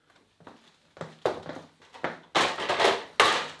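Plastic beverage crate full of glass bottles being carried and set onto the steel tubes of a wooden rack: a string of rattles and scrapes that grows louder and longer from about two and a half seconds in.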